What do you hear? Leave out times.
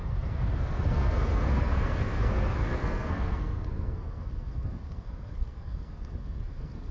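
A vehicle passing on a road.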